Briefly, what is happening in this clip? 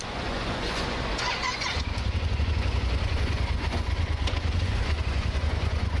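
Motorcycle engine running at a standstill.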